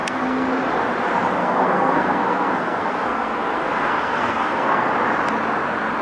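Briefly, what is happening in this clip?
Road traffic on a town street.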